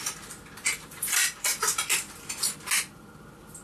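Small metal control plate of a Telecaster-style guitar kit being unwrapped and handled: a series of light metallic clinks and rustles of packaging.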